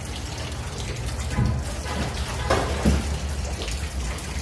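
Marina water sloshing and lapping around the dock pilings: a steady crackling wash of water noise over a low rumble.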